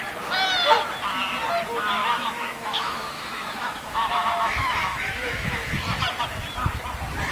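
A flock of wild birds calling, a dense chorus of short overlapping calls. A low rumble comes in about halfway through, and the sound cuts out abruptly for a moment near the end.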